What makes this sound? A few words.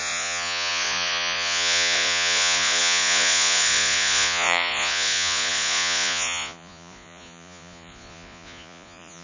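gas torch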